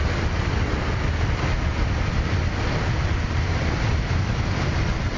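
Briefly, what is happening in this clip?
Wind rushing over the onboard microphone of a Multiplex Easystar RC plane in flight, with the faint steady whine of its electric pusher motor underneath.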